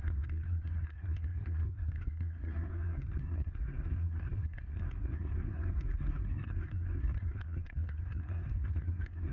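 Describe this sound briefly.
Steady, loud wind rumble and road noise from a bicycle riding along asphalt, picked up by a seat-post-mounted action camera and heaviest in the deep low end.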